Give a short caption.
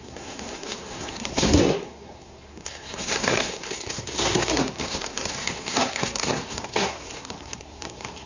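Scissors cutting and prying through plastic packing tape and cardboard on a parcel: irregular crinkling, scraping and tearing.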